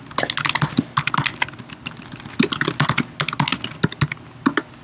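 Typing on a computer keyboard: two quick runs of key clicks about a second apart, then a couple of separate key presses near the end.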